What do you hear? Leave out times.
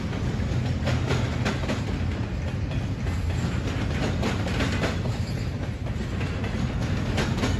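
Double-stack intermodal container train rolling past with a steady, loud rumble. Its steel wheels click repeatedly as the well cars pass.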